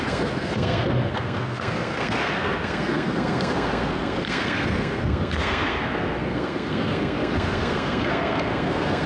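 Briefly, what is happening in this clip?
Ice hockey in play: skates scraping the ice and a steady wash of rink noise.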